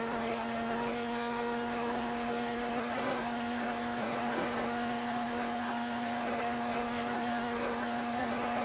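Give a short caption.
Multiplex Cularis electric motor glider's brushless motor and propeller running at steady power in a climb, a steady whine heard from on board over rushing air.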